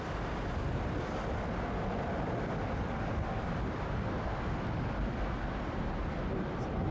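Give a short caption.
Steady engine noise from a twin-engine Airbus A330-900neo jet airliner moving along the runway, mixed with wind buffeting the microphone.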